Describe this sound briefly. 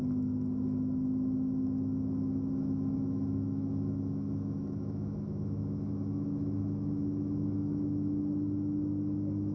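Inside a British Rail Class 180 diesel multiple unit accelerating away from a station: a steady underfloor diesel drone, with a whine that climbs slowly and evenly in pitch as the train gathers speed.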